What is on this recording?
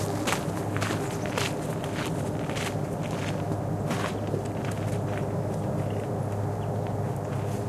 20220215.walking.under.02
Noise of footsteps along a dirt road, with helicopter overheading. Matched Stereo Pair (Clippy XLR, by FEL Communications Ltd) into Sound Devices Mixpre-3
aircraft, army, engine, field-recording, footsteps, gravel, helicopter, military, walking, war